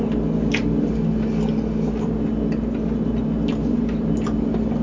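A person chewing a hot, fudgy chocolate cake bite, with a few faint wet mouth clicks, over a steady low hum.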